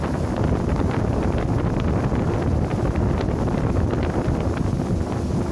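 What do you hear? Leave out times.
Steady wind buffeting the microphone of a boat under way at speed, with the boat's motor running as a low, even drone underneath.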